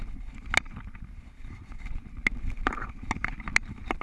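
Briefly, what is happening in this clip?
Mountain bike riding fast over a dirt singletrack: a steady rumble of tyres and frame with frequent sharp rattles and clicks from the bike as it goes over bumps.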